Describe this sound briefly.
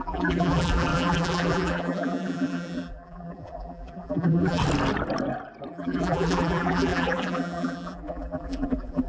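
Scuba diver breathing through a regulator underwater.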